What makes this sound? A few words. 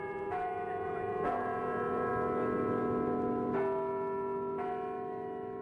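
church bell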